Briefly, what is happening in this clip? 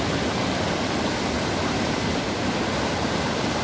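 Swollen creek in flash flood: muddy floodwater rushing and churning over rocks, a steady, loud rush of turbulent water.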